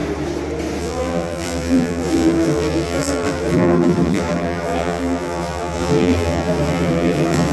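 Indistinct background voices, with a loud thump about three and a half seconds in.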